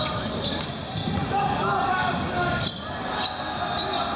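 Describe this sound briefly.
Volleyball play in a large gym: the ball is struck again and again by hands and hits the floor, in short knocks and slaps, amid players' calls and shouts and spectators' voices that carry around the hall.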